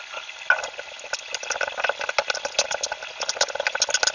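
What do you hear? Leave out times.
Hands kneading wheat-flour dough in an aluminium bowl.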